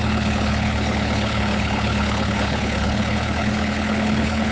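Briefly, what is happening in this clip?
Case four-cylinder diesel engine of a 2007 Case 590 Super M backhoe running steadily, with a steady tone over the engine note and a few scattered knocks.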